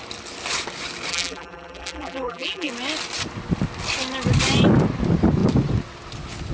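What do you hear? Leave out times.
Gift wrapping paper being torn and crumpled by hand, a series of short crackling rips.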